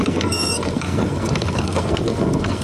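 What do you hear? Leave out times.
Wind buffeting the microphone over the steady hiss and crunch of bicycle tyres rolling on a gravel road.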